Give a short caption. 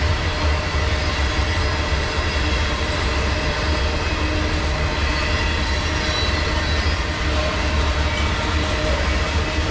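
Covered hopper cars of a CSX freight train rolling past: a steady heavy rumble of steel wheels on rail, with a few sharp clicks.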